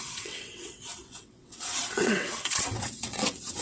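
Handling noise from a wood PLA print and its flexible steel build plate being picked up and flexed: soft scrapes and rustles, with one sharp click a little before three seconds in.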